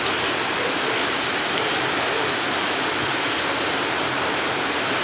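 Heavy cyclone rain and wind in the trees, making a steady, even hiss.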